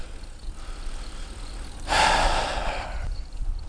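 Wind rumbling on the microphone of a moving bicycle. About two seconds in, a loud breathy exhale from the rider starts suddenly and fades over about a second.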